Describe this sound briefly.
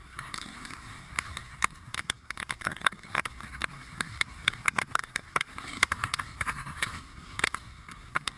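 Snowboard sliding and carving down packed snow: a steady rush of the board's base and edges scraping the snow, with irregular knocks and chatter and wind on the microphone.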